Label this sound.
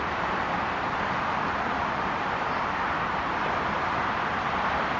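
light rail train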